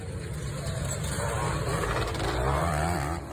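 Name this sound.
dirt bike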